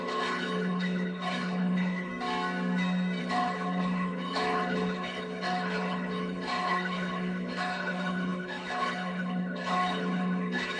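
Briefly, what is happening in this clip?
Full peal of a village church tower's bells: all the bells ring together, their strokes overlapping continuously over a steady low hum.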